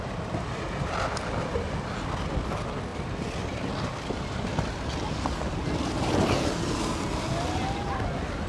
Mediapark, Köln - temporary ice skating
temporary ice skating area at Mediapark Köln, as part of a fake winter market. no snow, 10°C
(PCM D50, Primo EM172)